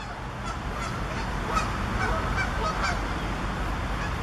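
Birds calling, a run of short repeated calls about twice a second, over a steady low outdoor rumble.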